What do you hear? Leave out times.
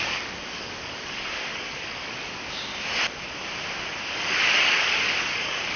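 Small waves washing onto a sandy beach.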